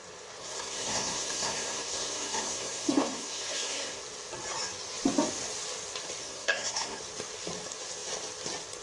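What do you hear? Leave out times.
Onion and ground-spice masala sizzling in hot oil while a metal ladle stirs it in an aluminium pot, scraping and clinking against the metal.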